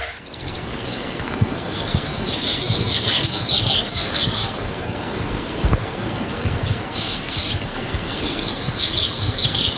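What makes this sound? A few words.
bird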